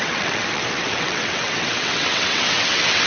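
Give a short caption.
Floodwater rushing over a road crossing and rocks, a steady, even rush of water.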